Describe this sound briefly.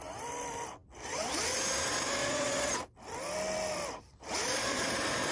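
Electric motor and gear drive of a scale RC off-road truck whining under load as it ploughs through deep snow, the pitch rising and falling with the throttle.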